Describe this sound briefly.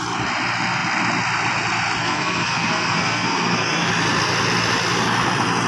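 Kubota MU4501 tractor's four-cylinder diesel engine running under load as the tractor works a flooded paddy field on cage wheels.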